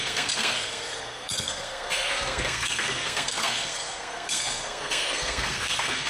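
Automatic batch tube cutter running through its cycle on brake and fuel line tubing: machine noise with metal clanks and clinks as tube is fed and cut, the cycle repeating about every three seconds.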